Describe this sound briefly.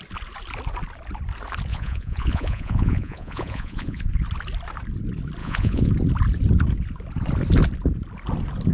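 Oars of an inflatable boat dipping and splashing in river water, with scattered knocks and splashes.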